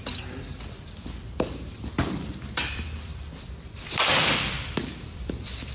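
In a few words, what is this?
baseball bat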